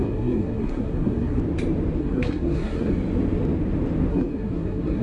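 Uerdingen VT 98 railbus running along the track: a steady low drone of its underfloor diesel engines and wheels on rail. Two brief high squeaks come about one and a half and two and a half seconds in.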